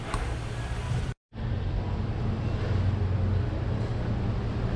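Steady low machine hum over a constant background noise, cutting out completely for a split second about one and a half seconds in.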